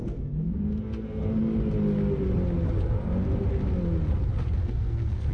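Audi S1's engine heard from inside the cabin, revving up about half a second in, holding, then dropping away a few seconds later over a steady low rumble.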